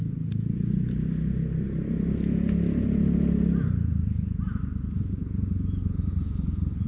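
Brown tabby cat purring right at the microphone as it is stroked under the chin: a steady low rumble of rapid pulses, the sign of a contented cat. It swells to its loudest around the middle.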